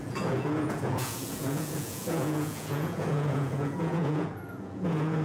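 Ghost train ride car running through a dark ride, with a low pitched sound pulsing on and off. A loud hiss of air lasting about a second starts about a second in.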